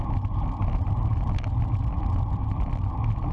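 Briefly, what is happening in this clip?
Steady rush of wind over a handlebar-mounted camera's microphone, with road-bike tyres running on asphalt, as the bike rolls along in a racing pack.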